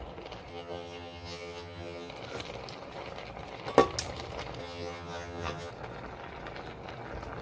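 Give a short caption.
A cooking utensil scraping and knocking against the pan while pork and sliced opo are stirred.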